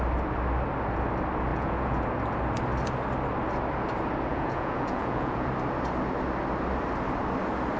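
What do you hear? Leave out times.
Steady rushing noise of a bicycle ride heard from a handlebar-mounted camera: wind and rolling noise with a strong low rumble, echoing inside a road tunnel, and faint clicks here and there.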